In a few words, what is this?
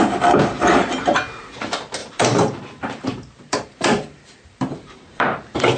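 coping saw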